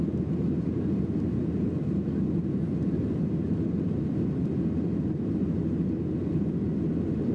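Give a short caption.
Steady, loud cabin noise of a WestJet Boeing 737 climbing after takeoff, heard inside the cabin: an even, deep rumble of the jet engines and rushing airflow, unchanging throughout.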